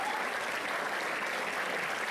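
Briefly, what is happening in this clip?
Audience applauding loudly and steadily in a school auditorium after an orchestra piece ends.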